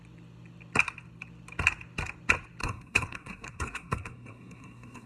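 Kitchen knife stabbing a salmon fillet in a glass baking dish: an irregular run of about a dozen sharp taps and clicks as the blade pokes through the fish and meets the glass.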